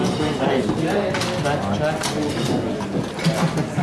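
Poker card room ambience: indistinct chatter of many players, with a few sharp clicks at the table from chips and cards.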